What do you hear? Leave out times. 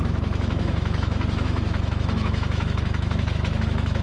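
Minneapolis-Moline tractor engine running steadily at low RPM while driving a sickle bar mower through pasture grass, with a deep, rapid, even beat.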